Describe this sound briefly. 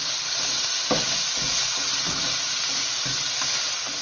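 Food sizzling as it fries in a pan, with a utensil stirring it and knocking against the pan at irregular moments.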